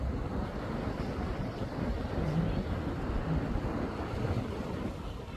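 Wind buffeting the microphone over the steady wash of small waves breaking in the surf.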